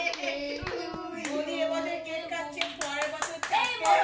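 Several people clapping their hands, with voices over it and a quick run of claps near the end.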